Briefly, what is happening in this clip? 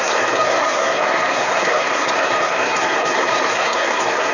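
Metal lathe running under power, turning a small metal threaded insert with flood coolant. A steady machine whine with several constant tones, mixed with the hiss of the cut and the coolant.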